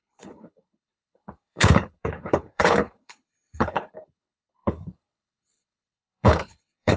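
Heavy-duty cable cutter biting through number 6 copper jumper-cable wire: a series of short sharp snaps and thunks starting about a second in, with the cut-off clamps knocking on a wooden workbench.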